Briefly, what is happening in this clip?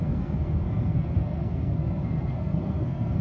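Cabin noise inside a Boeing 777-200 on approach to land: a steady low rumble of the twin jet engines and the air rushing past the fuselage, with faint steady whining tones above it.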